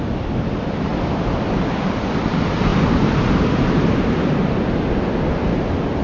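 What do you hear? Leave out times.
Sea surf breaking and washing up a sandy beach, with wind on the microphone.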